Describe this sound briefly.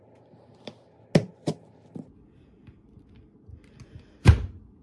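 A green apple being cut up on a plastic cutting board with a plastic apple slicer and a knife.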